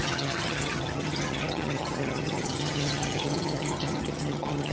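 Water splashing and draining into a stainless steel sink as chunks of goat meat are rubbed by hand in a steel bowl and the rinse water is poured off. A light knock near the end.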